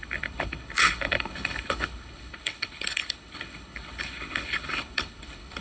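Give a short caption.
HP EliteBook 835 G7 laptop keyboard being pried up out of its top case by hand: scattered light plastic clicks and rustles, with four sharp snaps as the tabs holding it down let go.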